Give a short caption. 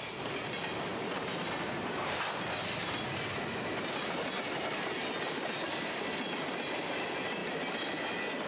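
Freight train of tank cars, covered hoppers and boxcars rolling past, its wheels running steadily on the rails.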